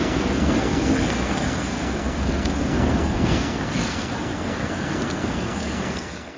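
City street traffic: cars and an SUV driving past close by on a street with streetcar tracks, a steady rumble that drops away abruptly near the end.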